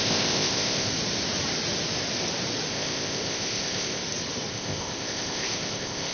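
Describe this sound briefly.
Sea surf breaking over and washing around rocky shore boulders, a steady loud rush of foaming water.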